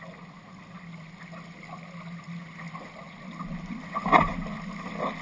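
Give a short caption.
Steady rush of water along the hull of an RS Aero sailing dinghy running downwind through chop.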